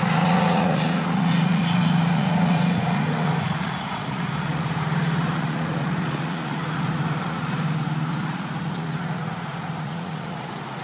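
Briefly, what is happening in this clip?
A motor engine droning steadily.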